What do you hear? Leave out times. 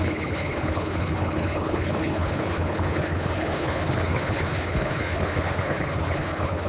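Gleaner F2 combine running while it harvests soybeans.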